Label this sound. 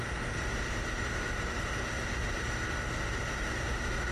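model engine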